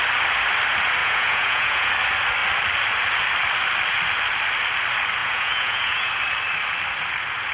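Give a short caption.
Audience applauding without a break.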